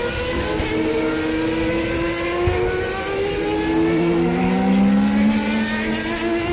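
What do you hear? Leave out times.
Open-wheel formula race cars accelerating past on track, their engines running loud at high revs. The pitch repeatedly climbs and drops back at each upshift, with several cars overlapping.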